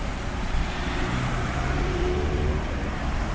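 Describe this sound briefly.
Road traffic.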